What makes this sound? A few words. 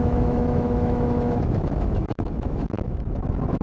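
snowmobile engine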